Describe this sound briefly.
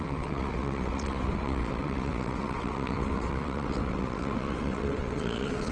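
City street traffic: a steady hum of car engines and tyres, with indistinct voices of passers-by.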